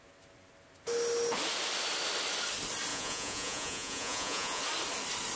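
Table saw starts suddenly about half a second in and runs loud and steady, its blade cutting through a thick pine board.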